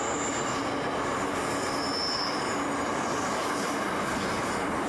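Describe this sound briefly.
Loaded container wagons of a freight train rolling past at steady speed: a continuous rumble of steel wheels on rail, with short high-pitched wheel squeals now and then.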